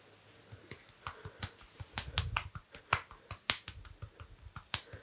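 Sharp finger snaps and clicks of an ASMR head-and-ear massage, coming in a quick, irregular run from about half a second in. Deep muffled thumps from the hands against the head come in among them around the middle.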